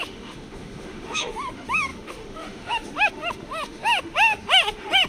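Newborn pitbull puppy, about 8–10 days old, squealing and whimpering while held in a hand: a string of short high cries, each rising then falling in pitch. They come faster and louder from about halfway through.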